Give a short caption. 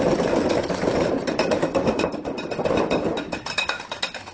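Hand wire whisk beating egg yolks and sugar in a bowl.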